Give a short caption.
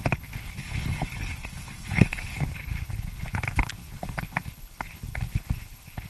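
Water sloshing around a belly boat, with a low rumbling handling noise against the camera, and scattered clicks and knocks as a spinning rod and reel are handled and cast.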